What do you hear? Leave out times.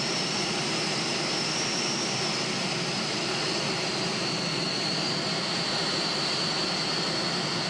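Steady rush of airflow around the cockpit of an SZD-9 Bocian glider in flight, with a thin high whistle that wavers slightly in pitch.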